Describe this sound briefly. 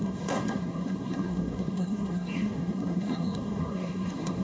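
Kinetico 3-Man Clock Junior kinetic clock mechanism running: light scratchy rattling and faint ticking of its moving parts over a steady low hum.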